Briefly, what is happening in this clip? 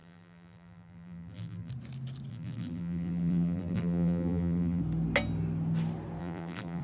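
A motor vehicle passing by.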